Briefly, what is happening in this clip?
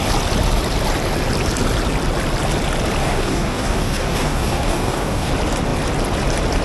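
Steady rush of a shallow, rocky river rapid flowing fast close by, with water breaking around the wader.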